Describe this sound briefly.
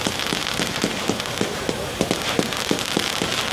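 A Phantom Swashbuckler 72-shot consumer fireworks cake firing.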